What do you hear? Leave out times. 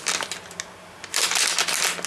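Plastic packet crinkling in two bursts as hands squeeze and shake ground almonds out of it into a bowl.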